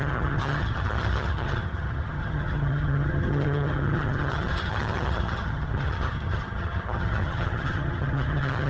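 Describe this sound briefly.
Vehicle engine and road rumble heard from inside the load space while driving.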